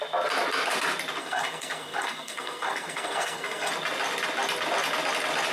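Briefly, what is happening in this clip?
Bernina Record 930 domestic sewing machine stitching through two layers of bicycle inner tube.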